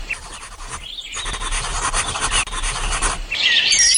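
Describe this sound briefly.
Pencil scratching on paper in two strokes.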